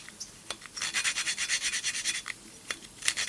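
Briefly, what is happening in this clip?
A GY6 150cc valve being lapped into its seat in the aluminium cylinder head with silicon carbide grinding compound, twisted back and forth by a pen glued to the valve head.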